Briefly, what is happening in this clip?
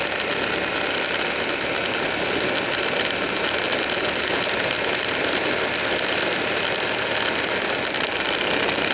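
Buell 1125R motorcycle's V-twin engine running steadily at road speed, mixed with steady wind rush over the microphone.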